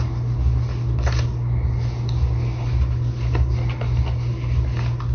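Paper pages of a CD booklet rustling and flicking as they are leafed through and handled, with a few light clicks and taps from the case. A steady low hum runs underneath.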